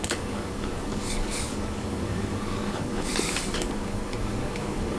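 Steady low hum of room and computer noise, with two sharp mouse clicks, one just after the start and one about three and a half seconds in, and two short soft hisses.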